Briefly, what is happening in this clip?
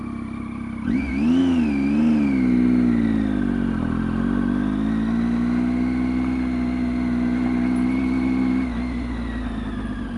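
Triumph Tiger 800 XCx's three-cylinder engine running as the motorcycle rides a dirt road. The note holds steady.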